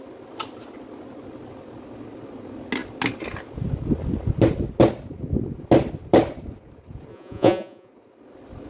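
Sharp knocks and clacks of metal tool parts and hand tools being handled and set down on a workbench during rotary hammer disassembly. There are about seven short knocks, starting around two and a half seconds in, the last one near the end, over a faint steady hiss.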